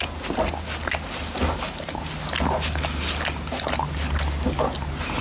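English setter nibbling and mouthing at a hat on a person's head: faint, scattered small clicks and mouth noises over a low steady hum.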